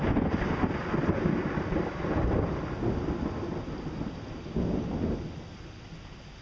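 Thunder rumbling over rain, with one more swell about four and a half seconds in before the roll dies away, leaving the rain hissing.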